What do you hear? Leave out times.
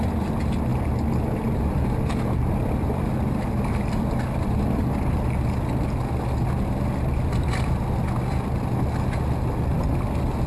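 Motorboat engine running steadily under way, with water and wind noise around the hull.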